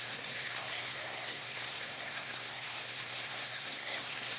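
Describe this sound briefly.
Steady rush of flowing water, even and unbroken, with a low steady hum beneath it.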